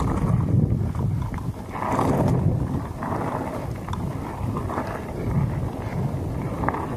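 Wind buffeting the microphone of a mountain bike's point-of-view camera as it rolls down a loose gravel trail, with a steady low rumble of tyres on gravel and occasional small clicks and knocks from the bike.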